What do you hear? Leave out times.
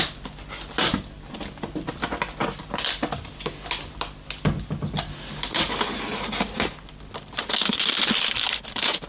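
Plastic shrink-wrap being torn and peeled off a cardboard box.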